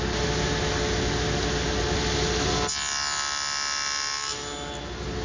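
Table saw with a dado blade running steadily. For about a second and a half midway the sound turns higher and hissier as the blade cuts a box-joint slot in the board.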